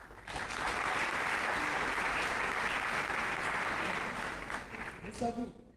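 Large theatre audience applauding, swelling within the first second, holding steady, then dying away near the end, where a voice is briefly heard.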